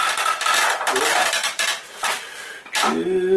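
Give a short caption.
Metal parts being handled and pulled from a printer being stripped: dense clinking, scraping and rattling with sharp clicks.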